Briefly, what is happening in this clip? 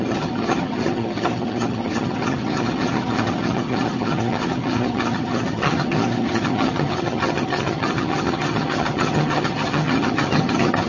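PFAFF Synchrotronic 1229 sewing machine stitching through cloth.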